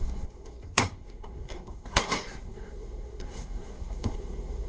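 Handling noise from a CD changer's metal mechanism being taken apart with a screwdriver: a few separate clicks and knocks, about a second in, around two seconds in and near the end.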